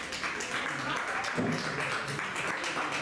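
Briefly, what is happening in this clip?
Spectators applauding, many hands clapping densely, with voices mixed in.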